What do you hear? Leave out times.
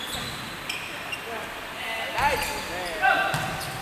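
A basketball bouncing on an indoor gym floor during a pickup game, as players dribble and run, with short high squeaks and players' shouts in the large hall.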